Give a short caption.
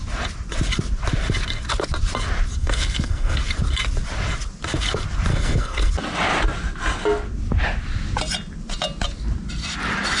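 Metal camp cookware and utensils clinking and clattering as they are handled.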